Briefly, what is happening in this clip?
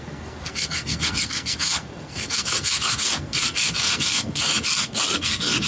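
Hand nail file rasping back and forth over long polygel extension nails to shape their edges and sides, in runs of quick strokes with short pauses between them.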